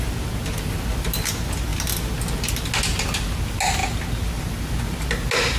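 A handful of light clicks and taps from a small screwdriver and plastic terminal-block connectors being seated and tightened, the loudest a sharp click near the end. A steady low hum runs underneath.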